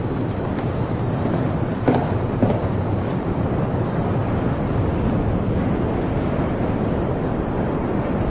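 Crickets chirping steadily as night ambience, with two faint knocks about two and two and a half seconds in.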